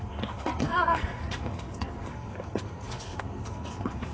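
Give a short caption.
Tennis balls struck with rackets and bouncing on a hard court: scattered sharp pops at irregular intervals.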